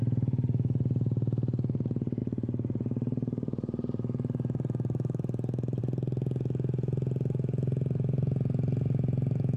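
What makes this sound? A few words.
ferry engine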